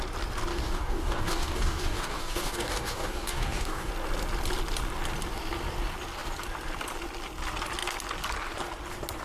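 Mountain bike rolling at speed: wind buffeting the camera's microphone over a steady hum from the tyres and drivetrain, with scattered clicks and rattles from the bike. The wind noise eases somewhat about two-thirds of the way through.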